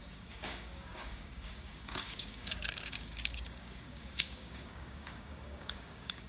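Light clicks and rustling from hands handling the headlight's wiring, clips and a small remote control, with one sharper click about four seconds in, over a steady low hum.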